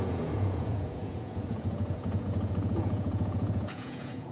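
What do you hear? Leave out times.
TVS Apache RTR 160 BS6's fuel-injected single-cylinder engine idling unevenly, missing and jerking with its rpm not holding steady; the mechanic suspects a dust-clogged throttle body.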